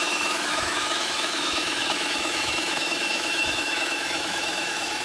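Scale RC JCB 3CX backhoe loader's electric hydraulic pump and drive motors running with a steady high whine over a hiss, as the front loader bucket lifts a rock.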